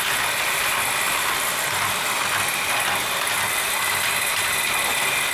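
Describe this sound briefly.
Roco HO-scale DCC model train running along its track: faint irregular clicking of wheels on rail.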